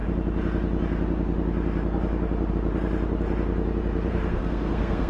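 Yamaha MT-10's crossplane inline-four engine idling steadily.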